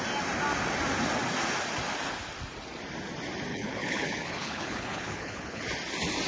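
Small surf breaking and washing up a sandy beach, swelling louder twice, with wind rumbling on the microphone.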